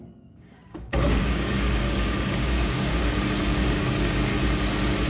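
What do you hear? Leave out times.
Metal lathe running while turning a metal shaft with a tipped insert tool: a steady motor hum with a faint high whine that comes and goes.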